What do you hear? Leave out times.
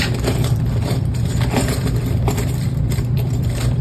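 Rummaging through loose screws and small metal hardware: scattered metallic clinks and rattles with a few louder knocks, over a steady low hum.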